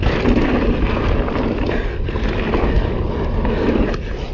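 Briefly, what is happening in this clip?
Mountain bike ridden fast down a loose, rocky dirt trail.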